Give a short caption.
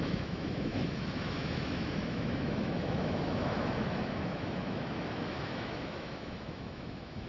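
Ocean surf.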